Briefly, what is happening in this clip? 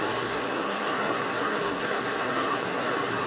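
Handheld hot-air soldering gun running steadily while heating solder joints to desolder MOSFETs from a circuit board: an even hiss of blowing air with a steady whine.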